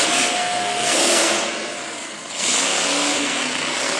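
Monster truck engine revving hard during a jump and the drive away. The engine pitch rises and falls, eases off a little after two seconds in, then opens up again.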